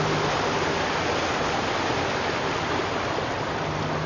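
Steady rushing noise, with a low steady hum that fades out about half a second in and returns near the end.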